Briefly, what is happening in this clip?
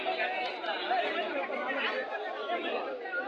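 Crowd chatter: many people talking at once, steady and continuous.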